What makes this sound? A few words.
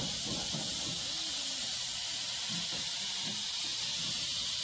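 steam locomotive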